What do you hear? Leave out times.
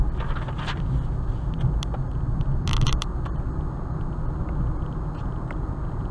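A car's road noise heard from inside the cabin while driving at about 40 mph: a steady low rumble of tyres and engine. Short sharp rattles or thumps cut through it a few times.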